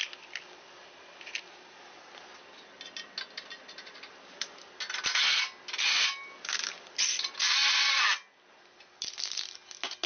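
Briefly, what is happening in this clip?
Aerosol spray can of primer hissing as it sprays a steel bracket.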